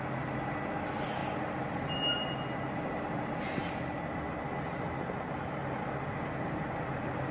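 Diesel semi-truck engine running steadily. Two short hisses of air are heard, and there is a brief high squeak about a third of the way in.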